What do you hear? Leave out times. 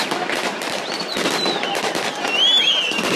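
Fireworks going off in a rapid crackling string of sharp bangs, with high whistling tones rising and falling over them.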